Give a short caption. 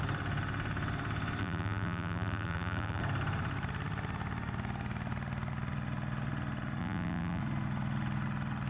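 Kubota ZT155 walking tractor's single-cylinder diesel engine running steadily while pulling a loaded trailer.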